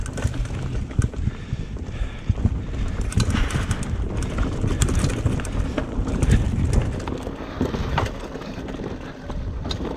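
Mountain bike riding over a rocky dirt trail. The tyres give a steady low rumble over the ground, and the bike knocks and rattles over rocks and roots.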